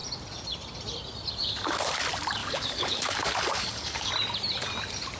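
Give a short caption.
Water splashing and sloshing in two bursts, with birds chirping faintly.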